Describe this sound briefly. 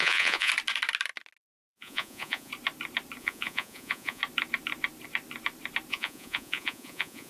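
Fast typing on a mechanical keyboard with Kailh Super Speed Silver linear switches, MT3-profile PBT keycaps, FR4 plate and aluminium case: a dense stream of key strikes.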